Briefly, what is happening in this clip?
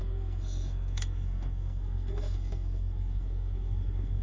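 Semi truck's diesel engine running as the truck rolls slowly, heard from inside the cab: a steady low drone with an even hum above it.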